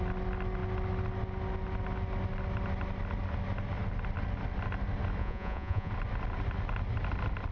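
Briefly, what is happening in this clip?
Stock 1ZZ 1.8-litre four-cylinder engine of a 2000 Toyota MR2 Spyder under hard acceleration, heard from inside the cabin.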